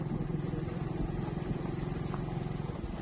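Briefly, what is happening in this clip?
Motorcycle engine running steadily at cruising speed, with road and wind noise from riding over a dirt track.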